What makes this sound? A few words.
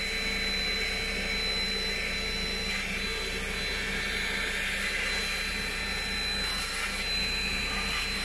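car vacuum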